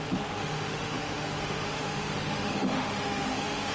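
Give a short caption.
Tractor engine running steadily while the front-loader bucket dumps dirt and rocks into a post hole, with a few short knocks from falling rocks and clods.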